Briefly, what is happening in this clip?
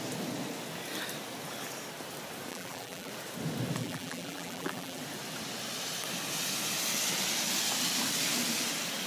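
Heavy thunderstorm rain pouring with a dense steady hiss that swells and eases several times. Short low rumbles and a few sharp ticks break in now and then.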